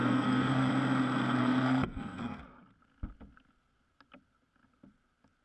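Brushless electric motor of an Aquacraft Wildcat EP RC catamaran running at full speed, with water rushing past the hull, cutting off suddenly about one and a half seconds in. The boat then drifts, with soft water drips and lapping and one sharp knock about a second after the motor stops.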